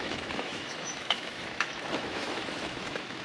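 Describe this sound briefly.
Loaded Surly Ogre touring bicycles rolling over a dirt singletrack, a dense rattle and crunch of tyres, frames and bags over the bumps, with many small clicks.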